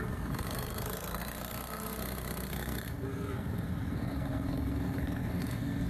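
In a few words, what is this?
vehicle engine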